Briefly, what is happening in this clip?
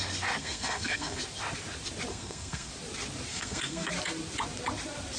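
A toddler's faint breathing and mouth sounds close to the microphone.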